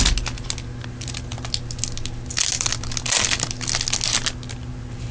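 Crinkly plastic packaging being handled on a table: scattered rustling and crackling, with two louder crackles about two and a half seconds in and again a moment later.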